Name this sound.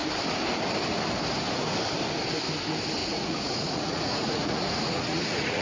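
ocean waves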